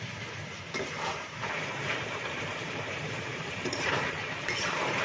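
Cut tomatoes going into hot oil in an iron wok and sizzling, while a metal spatula stirs the frying mixture and knocks against the pan a few times.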